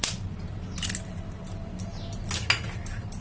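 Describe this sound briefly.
Eggs cracked open with a kitchen knife over a glass bowl.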